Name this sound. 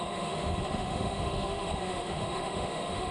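drone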